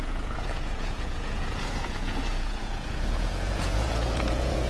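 Land Rover 4x4's engine running steadily off-road with a low rumble. A higher whine comes in over the last second or two, rising slightly.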